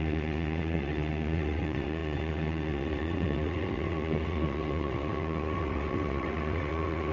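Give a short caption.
Speedboat engine running steadily at full throttle while the boat is under way, with wind noise over it.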